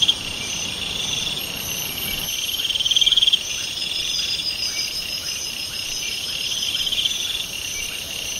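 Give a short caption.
Night insect chorus.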